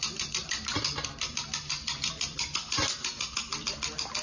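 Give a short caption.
Two raw eggs being beaten with metal chopsticks in a ceramic bowl.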